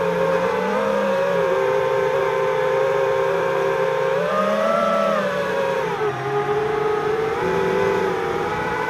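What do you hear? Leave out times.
GepRC Mark4 5-inch FPV quadcopter's brushless motors and propellers whining, the pitch rising and falling as the throttle changes.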